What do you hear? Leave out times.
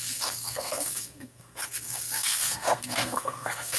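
Paper rustling and scratching in irregular bursts, from a paper workbook being handled close to the microphone.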